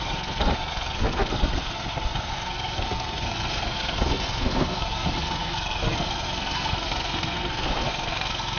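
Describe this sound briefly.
Small engine of a riding rice transplanter running steadily as the machine plants, with irregular knocks and clacks throughout.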